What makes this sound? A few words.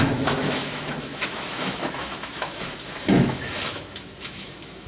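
door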